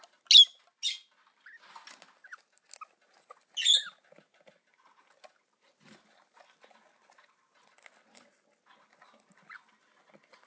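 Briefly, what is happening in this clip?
Peach-faced lovebird chicks in the nest squeaking: about a dozen short, high-pitched calls at irregular intervals, some coming in quick pairs.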